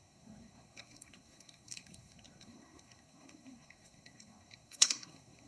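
A cat crunching and chewing dry kibble from a ceramic bowl, with many small faint clicks. About four and a half seconds in comes one sharp, much louder click.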